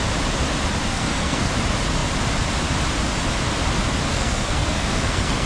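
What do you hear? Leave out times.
Waterfall.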